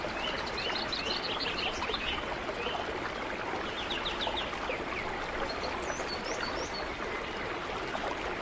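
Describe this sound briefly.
A steady rush like a flowing stream.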